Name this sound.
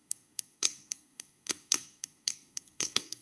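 clicks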